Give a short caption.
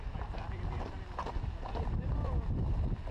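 Mountain bike riding on a dirt track.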